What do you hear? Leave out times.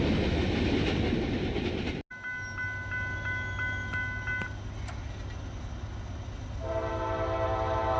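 A freight train rolling past with its wheels clacking over the rail joints. After a sudden cut, a diesel freight locomotive's engines run as it draws nearer, and its multi-chime air horn sounds the grade-crossing signal: two long blasts, a short one and a long one.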